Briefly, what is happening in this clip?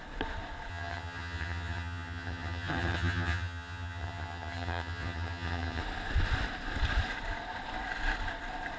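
Wind rushing over the camera microphone together with the scrape of sliding fast over packed snow while going down a ski slope, with a few knocks early on.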